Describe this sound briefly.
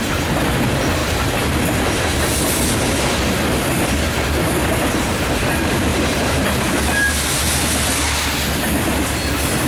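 Loaded coal hopper cars rolling past close by: a steady, loud noise of steel wheels on rail, with a few faint short wheel squeals.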